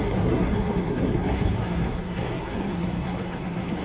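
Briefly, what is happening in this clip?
Wind and road noise of a vehicle ride through town, a dense low rush.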